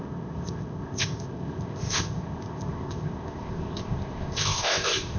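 Short rustles and crinkles of the cloth-and-paper wrap as the finished surgical pack is handled, a few scattered ones and then a louder cluster near the end.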